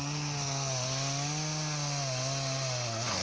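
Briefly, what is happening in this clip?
Champion chainsaw running at full throttle while sawing through a log, its pitch wavering under the load.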